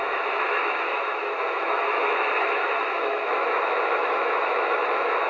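Steady, even hiss with no clear pitch from the sound system of an MTH Railking FM Trainmaster O-gauge model diesel locomotive standing still.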